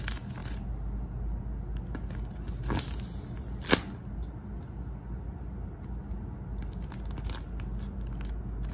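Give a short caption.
Homemade paper squishy squeezed by hand, its shiny paper skin crinkling in several bouts with a few sharp crackles.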